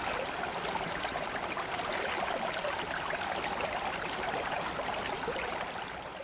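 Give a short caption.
Steady rushing, trickling water ambience.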